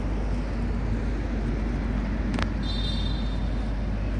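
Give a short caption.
Steady low outdoor rumble of background noise.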